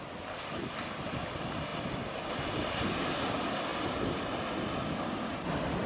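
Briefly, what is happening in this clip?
Surf breaking in a rocky cove, a steady wash of waves.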